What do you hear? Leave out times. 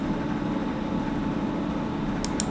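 Three pairs of sharp clicks at a computer, each pair a quick double click, over a steady low hum.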